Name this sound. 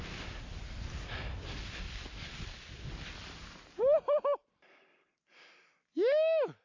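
skiing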